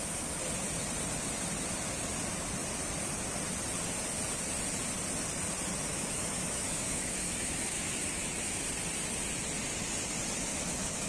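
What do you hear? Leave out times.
Waterfall in flood, muddy water pouring over a broad rock ledge: a loud, steady rushing of water.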